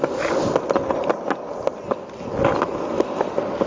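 Skateboard wheels rolling along a concrete sidewalk: a steady rolling hum broken by frequent, irregular clicks.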